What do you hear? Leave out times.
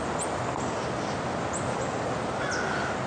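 Steady hum of honeybees around an open hive frame.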